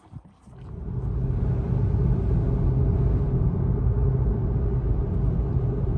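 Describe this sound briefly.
Road and engine noise inside a moving car.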